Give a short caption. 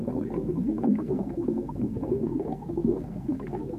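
Muffled underwater ambience picked up by a submerged camera: continuous, irregular low-pitched bubbling and gurgling of water, with nothing high-pitched.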